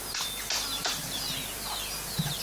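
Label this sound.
wood chopping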